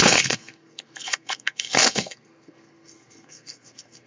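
A foil trading-card pack wrapper torn open with a crinkling rip in the first half-second. Then come light clicks and rustles of the cards being slid out and handled, with another short crinkly burst about two seconds in.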